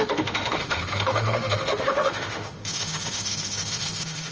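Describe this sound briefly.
Flush-cut hand saw cutting protruding wooden dowels flush with a solid-wood panel in quick back-and-forth strokes.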